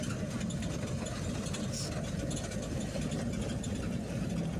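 Steady engine and road noise from a vehicle driving along a road, a continuous low rumble that holds an even level throughout.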